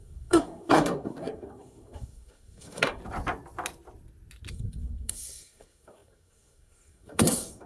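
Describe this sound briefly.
Irregular knocks, clunks and scrapes of boards being shifted and set down on a work table, with a few louder thuds and some quieter gaps between.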